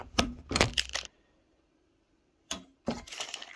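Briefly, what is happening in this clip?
Camera-handling noise: scattered knocks, clicks and rustling as the camera is moved and set down.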